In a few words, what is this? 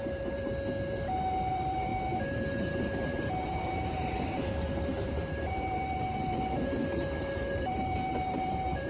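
crossing alarm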